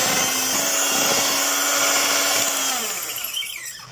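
Electric hand mixer running with a steady whine as its beaters whip thick cake batter, then switched off about three seconds in, its pitch falling as the motor spins down.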